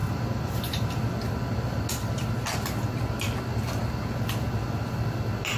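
Close-miked eating sounds: scattered wet mouth clicks and lip smacks as a man chews shrimp, irregular, with the loudest one near the end, over a steady low hum.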